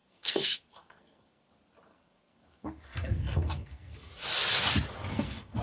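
Handling noises on a wooden desk as hands move from the pen and notebook to the laptop: a short rustle about half a second in, then about three seconds of low knocks and bumps with a sliding scrape near the end.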